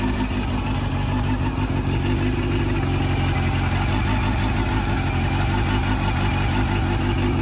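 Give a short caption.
Honda CB400 Super Four VTEC Spec III's inline-four engine idling through an RPM aftermarket full exhaust system.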